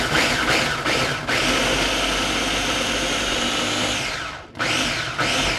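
Small electric food processor chopping red jalapenos to a puree. It is pulsed a few short times, then runs steadily for about three seconds and winds down, then gives one more short pulse.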